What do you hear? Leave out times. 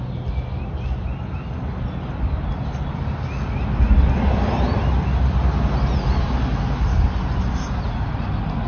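Outdoor ambience: birds chirping over a steady low rumble.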